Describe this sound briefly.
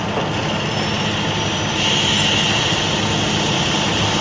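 Fire truck's diesel engine running steadily, kept running to drive the aerial ladder's hydraulics, with a faint high whine that slowly rises in pitch.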